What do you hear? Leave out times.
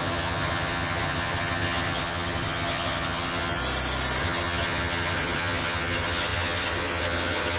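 Wood-Mizer portable band sawmill running, its engine droning steadily under a constant high hiss.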